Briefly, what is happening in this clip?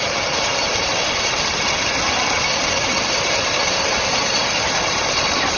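Circular saw machine running steadily: an even, unbroken high-pitched hiss and whine with no pauses.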